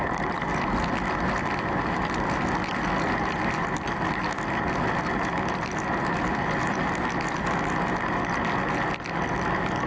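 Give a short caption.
Heavy rain and hail pelting down on a camera set out on the truck, a dense hiss packed with sharp ticks.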